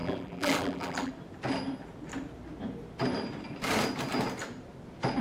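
Metal parts of a 1918 Brunsviga compound calculator's drive mechanism clicking and clattering as it is moved by hand: pawls, cams and clutch parts snapping into place in irregular bursts, about one every half second to second.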